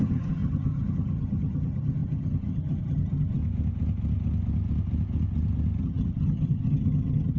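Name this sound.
motorcycle engine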